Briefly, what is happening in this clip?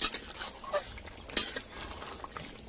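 Long metal spoon scraping and clinking against a metal wok as a boiling curry is stirred, in irregular sharp strokes with short pauses between.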